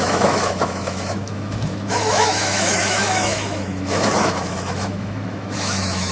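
Komatsu PC300LC-8 excavator-based harvester running steadily while its Pro700 harvester head feeds and cross-cuts a conifer stem into logs. The saw and feed noise comes in three loud bursts: at the start, in the middle and near the end.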